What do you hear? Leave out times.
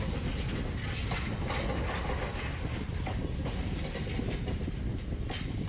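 Freight train of covered hopper wagons rolling past close by: a steady rumble of wheels on rail with regular clickety-clack as the bogies cross the rail joints.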